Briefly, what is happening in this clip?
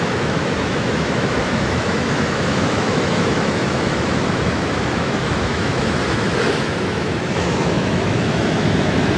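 Large ocean waves breaking on the shore.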